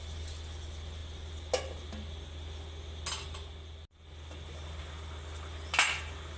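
Three sharp metal clanks of a spatula and pot lid against an aluminium cooking pan, the last the loudest, over a steady low hum. The sound drops out for an instant just past the middle.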